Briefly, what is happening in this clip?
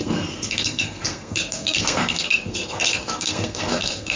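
Cumin seeds frying in hot oil in a small pan.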